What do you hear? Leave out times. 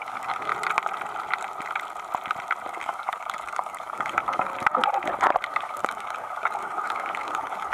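Muffled underwater water noise heard through a submerged camera: a steady hiss with frequent faint clicks.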